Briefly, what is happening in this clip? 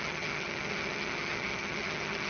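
Powered parachute's engine and propeller running steadily in flight: a constant, loud drone whose pitch holds level throughout.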